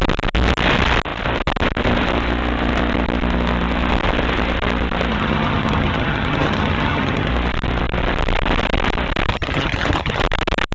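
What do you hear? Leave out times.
RC truck's motor running steadily, heard close up through the truck's onboard camera.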